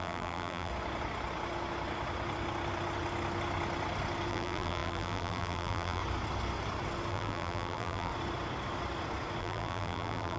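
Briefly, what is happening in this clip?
PACCAR MX six-cylinder diesel engine of a DAF XF105 tractor unit idling steadily.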